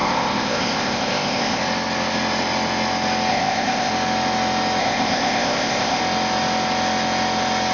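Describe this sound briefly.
Electric air compressor running steadily, building pressure in its tank, which was low on air. It is loud and noisy.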